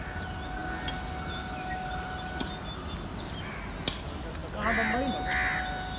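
Outdoor background noise with faint small chirps and a steady faint tone, then two loud harsh bird calls close together about five seconds in.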